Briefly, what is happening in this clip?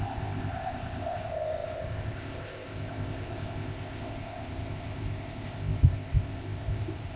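Eidan 8000 series electric train running, heard from on board.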